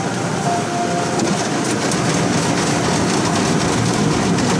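Spinning cloth brushes of an automatic car wash scrubbing and slapping against the car, heard from inside the cabin: a dense, steady rush with rapid fine slaps that grows slightly louder.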